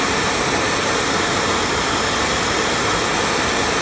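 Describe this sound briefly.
Small electric motor of a homemade egg-shell toy helicopter spinning its rotor steadily: an even whirring hiss with a faint whine that wavers slightly in pitch.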